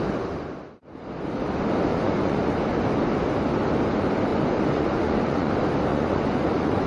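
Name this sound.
stream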